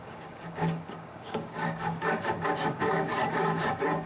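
Small handsaw cutting across the end of a turned hardwood chair leg, making the stop cuts at the edges of the notch for the rocker. The strokes start faint and become regular and louder after about a second and a half, about three strokes a second.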